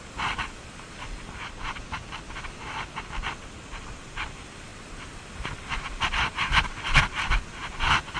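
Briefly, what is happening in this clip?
A person breathing hard while hiking a woodland trail.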